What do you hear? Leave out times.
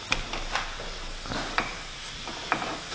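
Scattered light metallic clicks and taps as a pneumatic impact wrench and its socket are handled against a car's front wheel hub, with the wrench not yet running.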